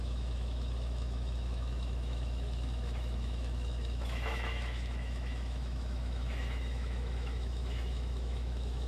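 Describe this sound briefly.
Truck-mounted borewell drilling rig running with a steady heavy engine drone and a few metallic clanks.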